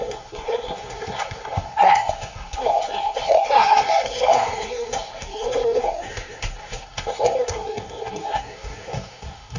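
A toddler babbling and squealing in a high voice while walking, with the loudest squeal about one and a half seconds in. Footsteps knock on a wooden floor underneath.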